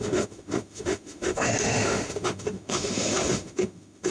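Hands working the aluminium top plate of a PC case: a run of small clicks, taps and scraping of metal, busiest in the middle.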